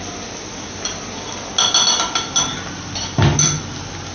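A spoon clinking and scraping against a ceramic bowl in two quick flurries, with one dull knock in the middle of the second. Under it, onions sizzle steadily as they fry in a pan.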